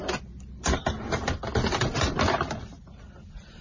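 A quick run of clicks and knocks as a flat-screen TV on a swing-out tilt wall bracket is pushed closed against the cabinet, the loudest knocks about one and two seconds in, dying away before the end.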